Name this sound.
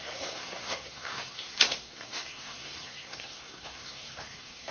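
water trickle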